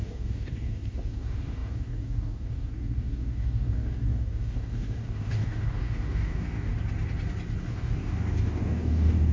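Heavy truck's diesel engine idling steadily, heard from inside the cab. A faint high whine joins about five and a half seconds in.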